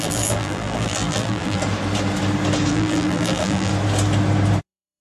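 A steady low mechanical hum, as from a running motor, with a few sharp clicks and knocks over it; it cuts off abruptly near the end.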